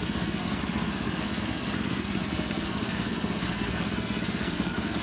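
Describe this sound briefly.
Yamaha YZ450F's 450 cc single-cylinder four-stroke engine idling steadily, its stock stator powering the LED headlight.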